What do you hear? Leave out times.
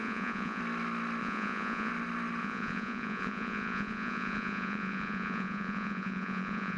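Aprilia RSV4's V4 engine pulling hard at high revs, mixed with heavy wind rush.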